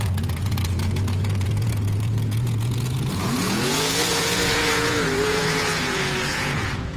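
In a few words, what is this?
Jeep engine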